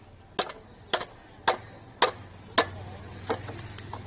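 Catla fish head being cut on a boti blade: sharp, even cracks of bone and flesh against the blade, about two a second, growing weaker near the end. A faint low hum comes in about halfway.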